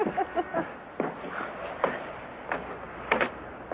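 Footsteps of a man walking while carrying someone, sharp steps about two-thirds of a second apart. A few brief murmured voice sounds come just before them.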